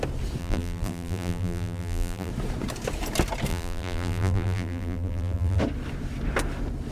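Toyota LandCruiser 200 series creeping along a rough bush track with its engine running steadily, while branches scrape and knock along the body in short, repeated strokes.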